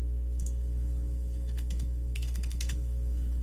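Scattered light clicks from a computer keyboard and mouse, with a quick run of clicks from about one and a half to two and a half seconds in, over a steady low electrical hum.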